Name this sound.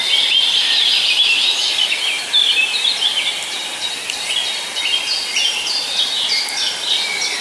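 songbird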